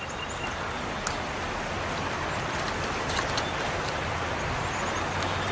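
Shallow river water running over stones: a steady rushing, with a few faint clicks.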